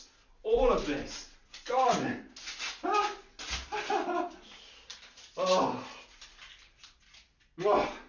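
A man's distant, indistinct voice calling out five times, short and pitched, with the papery rustle of sticky notes being ripped off a wall and dropped to the floor.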